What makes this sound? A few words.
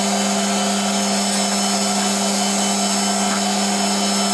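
electrical hum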